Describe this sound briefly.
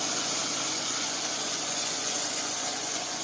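Air-cooled two-cylinder Wisconsin gas engine running steadily, driving the blade of a homemade band saw sawmill.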